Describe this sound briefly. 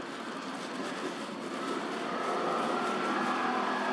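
A motor vehicle's engine passing by.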